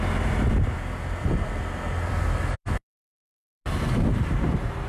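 Wind rushing over the microphone with motorcycle engine and traffic noise, as heard from the back of a moving motorcycle taxi. The sound cuts out completely for about a second near the middle.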